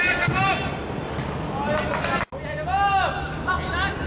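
Footballers shouting on the pitch during play, short arching calls, with a single sharp thud of a ball being kicked about half a second in. The sound cuts out completely for a moment about halfway through.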